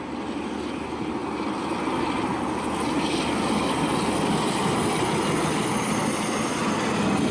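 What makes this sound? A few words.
diesel train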